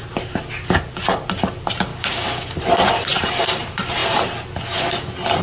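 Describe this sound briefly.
A spatula stirring dry flour mixture in a glass mixing bowl: soft, irregular scraping with light taps against the glass.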